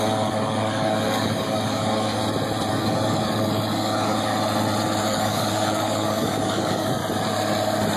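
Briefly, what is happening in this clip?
Single-engine floatplane on its takeoff run, its engine and propeller droning steadily as it skims across the water toward the listener.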